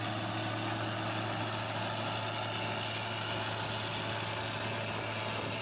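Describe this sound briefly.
Case IH 2188 combine harvesting soybeans: its diesel engine and threshing machinery running with a steady low hum.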